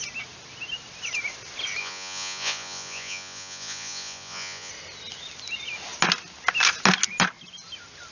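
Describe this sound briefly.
A small hand weeding fork digging and scraping in a mulched flower bed.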